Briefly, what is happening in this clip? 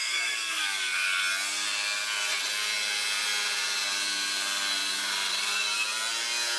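Electric angle grinder with an unguarded cut-off wheel cutting into the steel hub of a lawn-tractor wheel: a loud, steady grinding whine.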